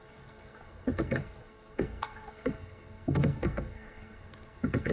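Computer keyboard keys and mouse buttons being pressed: a scattered run of short taps and clicks, some in quick clusters, over a faint steady hum.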